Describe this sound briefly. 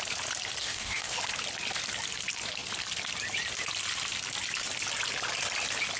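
Mute swans and cygnets dabbling at the water surface as they feed from a food ring.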